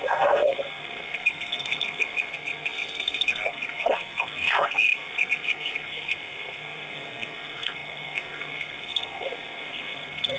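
Dusk wildlife chorus: a steady high-pitched drone, a fast run of chirps through the first half, and a few short calls scattered through.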